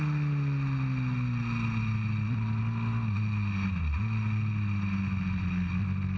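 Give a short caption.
190cc pit bike's single-cylinder four-stroke engine at racing pace, revving up hard and dropping back again and again, with quick dips in pitch at each gear change.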